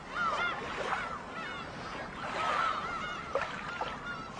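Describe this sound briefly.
Gulls calling in short, repeated arching cries.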